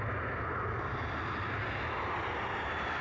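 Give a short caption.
Cessna 560 Citation business jet's twin turbofan engines at takeoff power, a steady loud roar through the takeoff roll and climb-out.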